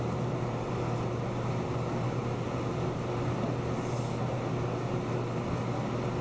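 Steady low mechanical hum with an even rushing noise, like room ventilation running, unchanging throughout.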